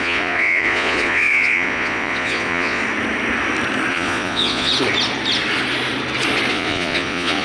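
Crows cawing, two loud harsh caws about half a second in, with small birds chirping later over a steady background hiss.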